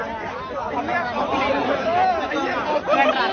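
Chatter of many students talking in Thai at once, several voices overlapping close by.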